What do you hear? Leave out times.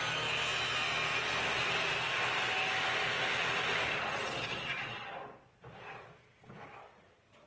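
Table saw with its blade tilted, ripping a bevel along a narrow wooden strip.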